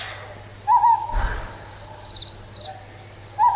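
Owl hooting twice, short calls about two and a half seconds apart, after a soft breathy hiss at the start.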